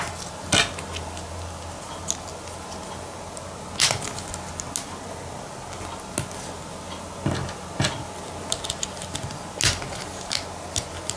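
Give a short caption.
Plastic K'nex rods and connectors clicking as they are snapped together by hand.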